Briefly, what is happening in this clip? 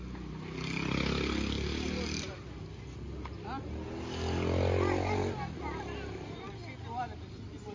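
Motor vehicles passing on the street.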